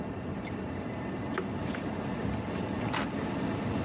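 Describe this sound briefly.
Steady low rumble of a car sitting idling, heard from inside its cabin.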